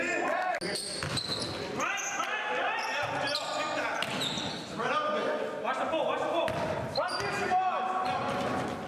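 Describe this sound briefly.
Indoor basketball game: the ball bouncing on the gym floor, sneakers squeaking and players calling out, echoing in a large gym.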